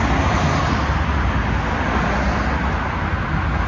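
Steady low rumble of distant road traffic, with no distinct events.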